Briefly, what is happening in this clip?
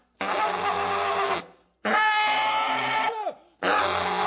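Solo baritone saxophone in free improvisation.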